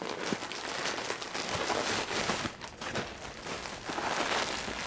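Packaging crinkling and rustling as a mail-order parcel is opened and unwrapped by hand, an uneven run of small crackles with a short lull about three seconds in.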